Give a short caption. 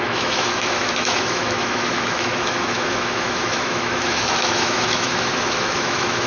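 Breaded puff-pastry pies deep-frying in hot oil in a pot.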